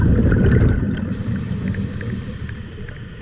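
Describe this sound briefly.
Scuba diver breathing through a regulator underwater: a short hiss on each inhale.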